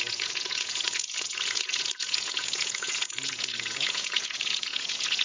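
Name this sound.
frying oil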